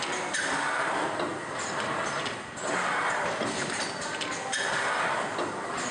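Automatic blister-card thermoforming and sealing machine (PVC blister onto paper card) running through its cycle: a surge of noise about every two seconds, with metallic clanks and knocks throughout.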